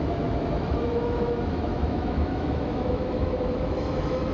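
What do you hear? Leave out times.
Renfe Class 447 electric commuter trains running along an underground station platform.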